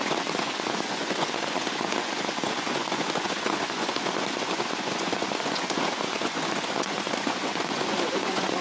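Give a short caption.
Heavy rain falling steadily: a dense, even patter of drops.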